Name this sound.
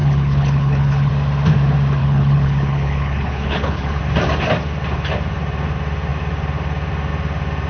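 excavator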